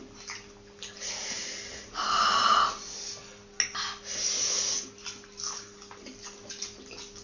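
Two breathy, hissing exhales through an open mouth, about one and a half seconds in and again near the middle: panting against the burn of green chilli eaten with noodles. Faint clicks of cutlery on plates in between.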